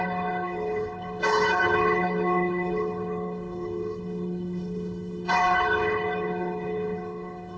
Poschiavo, Schweiz - Morgen einläuten
Poschiavo erwacht mit Glockenklang